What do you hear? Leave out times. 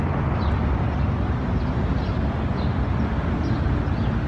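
Street traffic on a city avenue.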